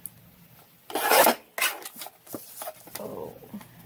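A sheet of paper being turned over and slid across a paper trimmer into position: one loud rasping rub about a second in, then a few light taps and a softer rub.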